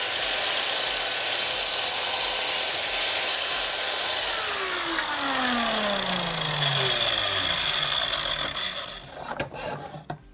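Silverline mitre saw (chop saw) running and cutting through an oak offcut. About four seconds in it is switched off and the blade winds down with a falling whine, stopping about nine seconds in.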